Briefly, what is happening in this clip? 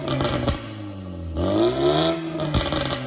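BMW G20 330i's turbocharged 2.0-litre four-cylinder through an Armytrix turbo-back valved exhaust, revved hard in repeated quick blips with sharp pops as the revs fall. Later it pulls away under acceleration.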